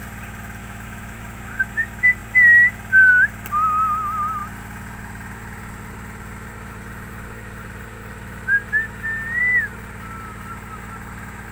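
A person whistling two short phrases of a tune, held notes stepping up and down with a quick warble, about one and a half seconds in and again about eight and a half seconds in, over a steady low background hum.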